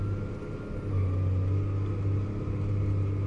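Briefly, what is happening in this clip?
A Case IH tractor's diesel engine running steadily under load while pulling a field cultivator, heard from inside the cab as a constant low drone.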